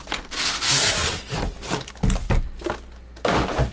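Plastic shrink wrap rustling as it is pulled off an aluminium briefcase-style card case, then a few knocks and a louder thump near the end as the metal case is handled and set down on the table.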